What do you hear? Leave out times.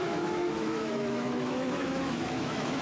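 Racing sport motorcycles accelerating past on a street circuit, several engines running hard at once, their notes repeatedly climbing in pitch and breaking off.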